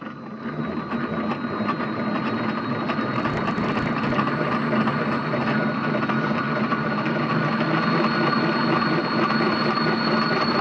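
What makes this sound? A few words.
electric motor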